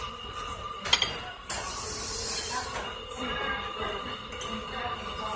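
Metal fork clinking against a ceramic plate while cutting food, with one sharp clink about half a second in, over diner room noise and a brief hiss.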